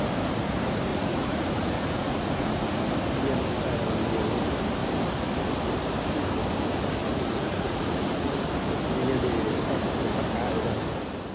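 Loud, steady rush of water pouring over the tiered cascades of Kuang Si Falls, fading out near the end.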